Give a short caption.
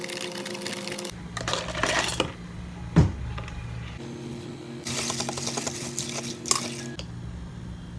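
Ice cubes clinking and rattling in plastic cups as iced coffee drinks are stirred with long plastic spoons, over a steady low hum of cafe equipment.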